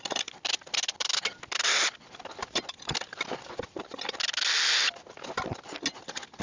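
Ryobi One+ cordless drill/driver driving Torx screws through a steel bench bracket into a wooden stretcher, in four short runs of half a second to a second each, with clicking and clattering of the bracket and screws being handled in between.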